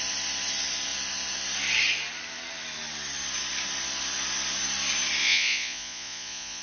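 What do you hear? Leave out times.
Electric pressure washer running, its motor giving a steady hum under the hiss of the high-pressure spray hitting concrete.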